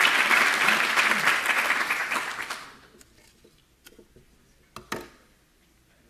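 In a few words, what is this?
audience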